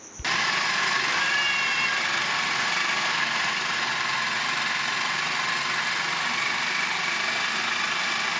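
Electric food chopper switched on about half a second in and running steadily, its blade mincing raw boneless chicken with garlic and spices.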